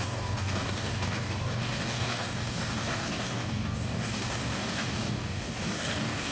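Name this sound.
freight train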